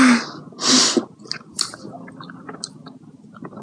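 Close-up chewing of hard, chewy bonbon sweets: faint wet mouth clicks and crunches. A short vocal sound at the start and a breathy exhale about a second in.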